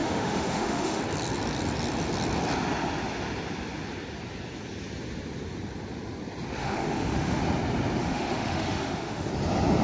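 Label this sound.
ocean waves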